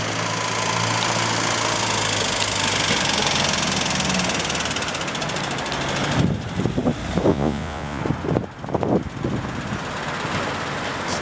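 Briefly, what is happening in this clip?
Street traffic.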